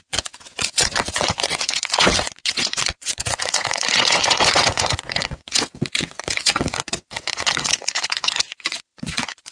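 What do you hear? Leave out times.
Plastic food packets crinkling and being torn open, with small clicks and taps as food pieces are dropped into a plastic tray. The sound comes in irregular bursts with brief quiet gaps between them.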